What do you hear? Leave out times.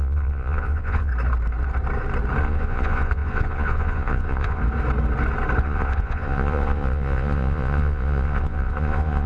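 ATV engine running steadily while riding along a gravel trail.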